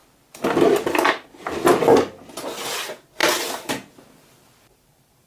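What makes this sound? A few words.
drawer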